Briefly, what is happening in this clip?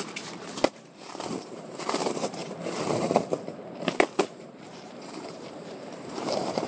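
Skateboard wheels rolling on concrete pavement, a continuous rough rumble with sharp clicks as they cross cracks and seams.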